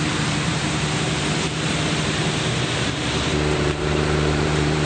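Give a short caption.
John Deere 1025R compact tractor's three-cylinder diesel running steadily as it tows a Sweep-All sweeper, whose rotating brush sweeps grit and gravel off pavement.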